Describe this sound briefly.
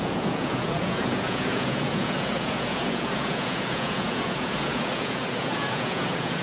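Steady rushing wind and water noise aboard a moving canal tour boat.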